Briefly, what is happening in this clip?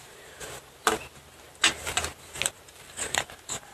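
Light plastic clicks and taps from the parts of a toy model car's chassis and wheels being handled and fitted together on a table. The clicks are scattered and sparse.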